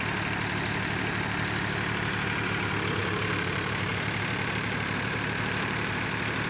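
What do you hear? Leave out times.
Powertrac 439 Plus tractor's three-cylinder diesel engine running steadily under load while driving a wheat thresher, with a dense rushing noise from the threshing over the engine.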